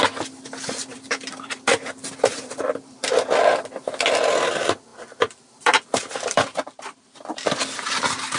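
Cardboard shipping box being opened by hand: faint scattered clicks and scrapes of cardboard and packing tape, with a longer tearing, rustling stretch about three and a half seconds in.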